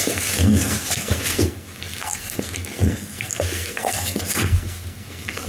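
Close-miked wet mouth and lip-licking sounds from a pit bull, mixed with a tissue rubbing over its face: scattered small clicks and rustles, loudest in the first second.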